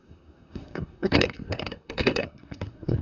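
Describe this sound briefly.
Handling noise of a phone being set up to film a tabletop: a string of separate knocks, scrapes and light clatter, about five of them.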